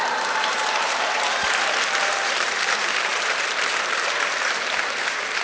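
Audience applauding, faint and steady.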